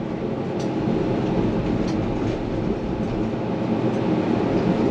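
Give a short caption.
Tram running on its rails, heard from inside the front of the car, with a steady hum as it pulls away from a stop and rolls along the track. Scattered sharp clicks come over the running noise.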